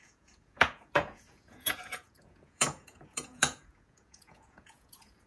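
Metal chopsticks clinking against ceramic dishes: a run of about seven sharp clicks between about a half and three and a half seconds in, as pieces of pancake are picked up.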